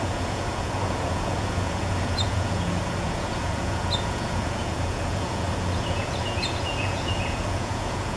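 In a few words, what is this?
songbird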